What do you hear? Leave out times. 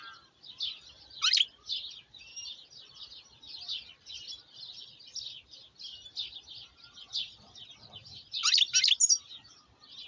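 European goldfinch singing.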